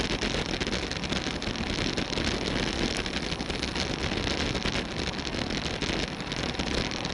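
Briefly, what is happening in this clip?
Steady wind rush buffeting the microphone of a camera on a road bike moving at about 22 mph, with road noise from the tyres underneath, an even, unbroken noise throughout.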